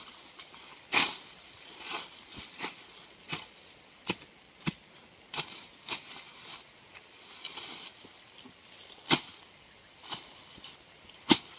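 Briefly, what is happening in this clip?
A hoe chopping into grass and soil.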